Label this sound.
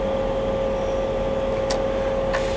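hum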